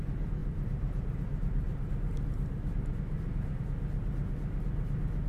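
Steady low background hum of room noise, with faint scratching of a blue ballpoint pen hatching shading lines on card.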